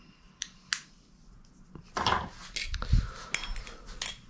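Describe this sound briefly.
Maxace Petrel balisong being flipped.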